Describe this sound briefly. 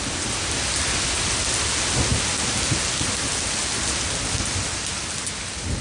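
Rain and thunder.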